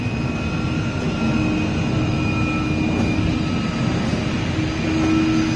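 CNC flatbed car-mat cutting machine running: a steady mechanical drone with several held whining tones, slightly louder near the end.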